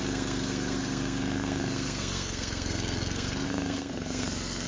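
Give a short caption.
Engine-driven circular sawmill blade ripping a sengon wood beam.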